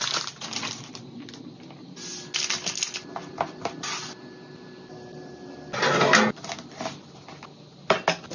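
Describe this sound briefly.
Kitchen prep sounds in quick succession: sharp knocks and clicks of a bottle, knife and food on a board.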